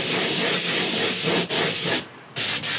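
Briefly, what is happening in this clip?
Air-powered spray gun hissing as it sprays primer onto spot repairs on a truck body.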